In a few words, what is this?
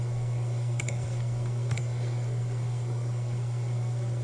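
computer mouse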